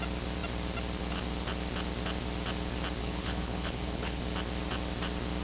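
Fishing reel being wound in to retrieve the lure, ticking fast and evenly at about four or five clicks a second, louder from about a second in, over a steady low hum.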